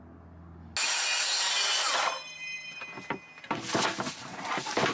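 Tool work on wood: about a second in, a power tool runs loudly for about a second and a half, then a series of irregular strokes and knocks on wood follows.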